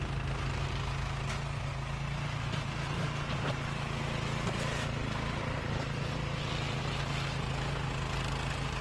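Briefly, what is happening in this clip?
Troy-Bilt Storm 2410 two-stage snowblower running steadily under load, its Powermore single-cylinder engine humming at a constant pitch while the auger and impeller chew through and throw snow.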